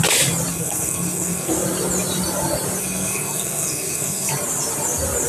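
Insects chirping steadily in a high, rapid pulsing chorus, with one sharp crack about a third of half a second in.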